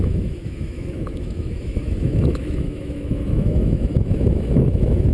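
Wind rumbling and buffeting on the microphone while riding along on a Segway, with a few faint clicks.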